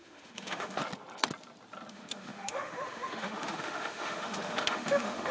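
A few sharp clicks and knocks, then a dog barking in a quick run of about four barks a second near the end.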